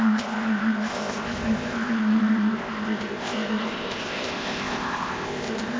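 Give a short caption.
Lawn mower running steadily while cutting grass, with an even hum.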